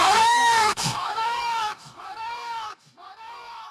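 A voice chanting one long drawn-out syllable, loud and rising then falling in pitch. It comes back in repeats about once a second, each fainter than the last, like an echo.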